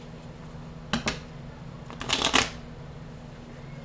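Tarot cards being shuffled by hand: two short snaps a little after a second in, then a brief crackling riffle of cards about two seconds in.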